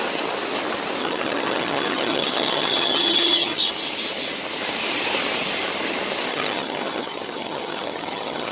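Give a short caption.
Steady rush of heavy rain and traffic on a wet road.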